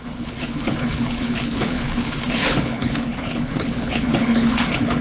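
Potter's wheel humming steadily as it spins, starting about half a second in, while a trimming tool scrapes a leather-hard clay bowl. The scraping comes with irregular clicks and crackle as shavings break off.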